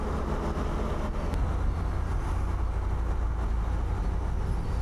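Riding a motorcycle, heard from the rider's own camera: the engine and road noise run under a strong, steady rumble of wind on the microphone.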